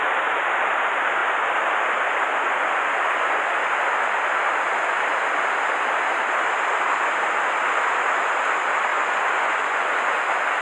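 Steady rush of a rocky mountain stream running over rapids and small cascades, an even hiss without breaks.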